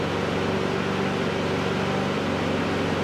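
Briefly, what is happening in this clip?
Champion RV150 petrol lawnmower engine running steadily at a constant speed just after an easy pull-start.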